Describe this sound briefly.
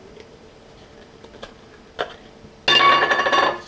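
A small tin-can stove and its thin sheet-metal windscreen being handled: scattered metal clicks and clinks.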